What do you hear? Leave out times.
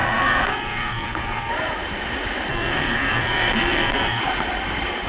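Wind rushing over the camera microphone in paraglider flight, a steady noise with a faint whistling tone that glides up and down and a few light knocks.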